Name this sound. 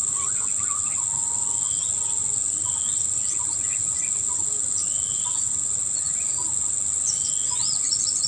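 insects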